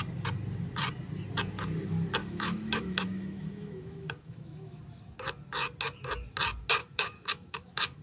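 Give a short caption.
A small metal spatula clinking and scraping against a miniature aluminium wok while stirring frying meat. It comes in two runs of quick taps.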